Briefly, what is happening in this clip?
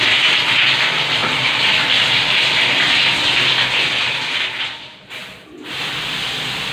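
Water gushing from an open wall tap and splashing onto a tiled floor, a steady hiss.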